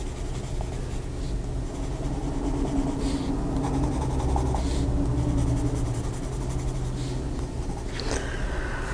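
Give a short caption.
Faber-Castell Albrecht Dürer coloured pencil scratching across coloring-book paper in repeated shading strokes, the sound swelling and fading with each pass.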